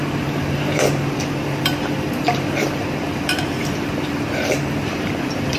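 A stainless steel cooking pot tipped up to drink broth from, with a few short clicks and clinks of metal pot and spoon, scattered and irregular, the clearest about a second in. A steady low hum runs underneath.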